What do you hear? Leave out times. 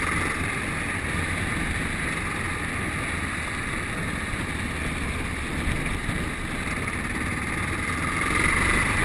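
Yamaha XT660Z Ténéré's single-cylinder engine running steadily under way, mixed with wind rush on the camera microphone; the engine note swells briefly a few times.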